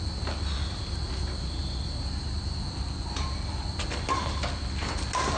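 Badminton rackets hitting a shuttlecock three times in a rally, roughly a second apart, the last hit the loudest. A steady high-pitched tone runs underneath.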